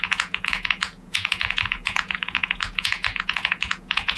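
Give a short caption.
Fast continuous typing on a gasket-mounted Mammoth75 mechanical keyboard with lubed and filmed Banana Split linear switches, a polycarbonate plate and GMK Modo Lite keycaps, no case PCB foam: a poppy sound, with a few short pauses.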